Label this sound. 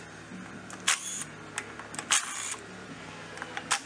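cordless driver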